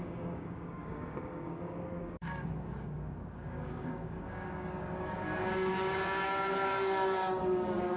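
A track car's engine running hard at high revs. The note breaks off for an instant about a third of the way in. Then it grows louder and climbs in pitch as the car accelerates, loudest in the last few seconds, with the pitch dropping near the end.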